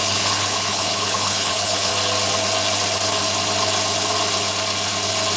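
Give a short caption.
Myford ML7 lathe running a 50mm boring head through a 20 thou boring cut in steel, a steady mechanical running noise with a strong low hum.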